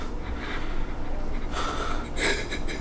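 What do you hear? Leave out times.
A woman crying, sobbing in a run of ragged, gasping breaths.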